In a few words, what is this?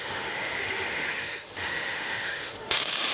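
angle grinder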